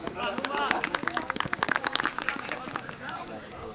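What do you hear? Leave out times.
Voices of players and onlookers calling out around a football pitch, no clear words.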